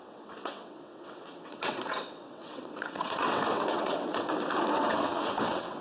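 Aluminium-framed glass sliding door being unlatched with a few sharp clicks, then slid open, rattling and scraping along its track with brief high squeaks. It ends with a sharp knock about five and a half seconds in.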